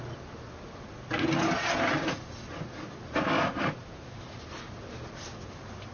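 Two short bursts of rubbing and scraping from handling baking things, with one light click near the end.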